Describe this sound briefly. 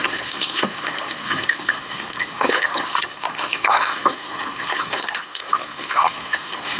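Canoe paddling on calm water: the paddle blade dipping and pulling, with dripping and trickling water and a few sharp knocks.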